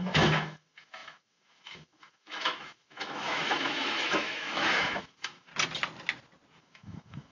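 A sharp knock, then a door sliding open for about two seconds, followed by a few light clicks.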